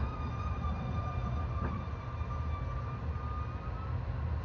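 KiHa 40 diesel railcar drawing to a halt: a low diesel rumble with a high, steady brake squeal whose pitch sinks slightly. The squeal stops about four seconds in as the car comes to rest.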